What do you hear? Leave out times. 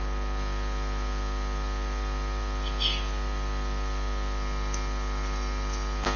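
Steady electrical mains hum from a public-address system, broken by three sharp clicks.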